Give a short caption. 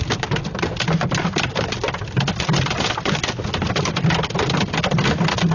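Hail drumming on a car's roof and windscreen, heard from inside the moving car: a dense, steady clatter of countless small impacts, with a low steady rumble underneath.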